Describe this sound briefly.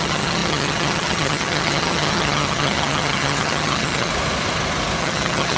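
Heavy container truck's diesel engine running low and steady.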